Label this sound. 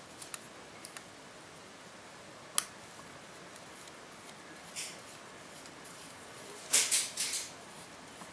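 clicks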